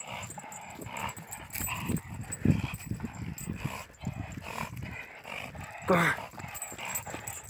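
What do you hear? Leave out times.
Pit bull-type dog, chained and gripping a log in its jaws, making low irregular straining noises.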